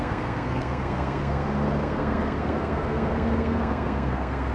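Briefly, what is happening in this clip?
Road traffic passing steadily.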